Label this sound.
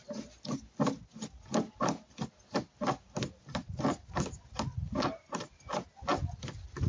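rivet tool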